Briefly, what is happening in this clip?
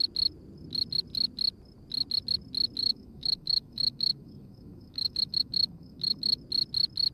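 Male European field cricket chirping at its burrow.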